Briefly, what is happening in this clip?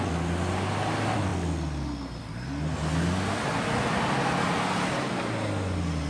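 Mitsubishi Pajero engines revving hard in repeated rising and falling surges as the 4x4s climb a muddy off-road track.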